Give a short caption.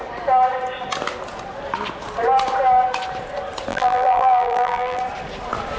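Pickleball rally: intermittent sharp pops of paddles striking a plastic ball, over voices talking throughout.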